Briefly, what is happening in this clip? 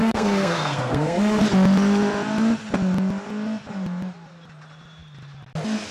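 Rally car engines revving hard through tight bends, pitch climbing and dropping again and again with gear changes and lifts off the throttle. The passes are cut together.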